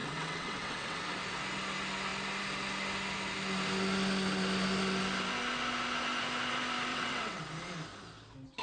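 Electric countertop blender running, blending tomatoes and hot peppers: the motor starts abruptly and whirs steadily, its pitch steps up about two-thirds of the way through, then it winds down and stops about a second before the end.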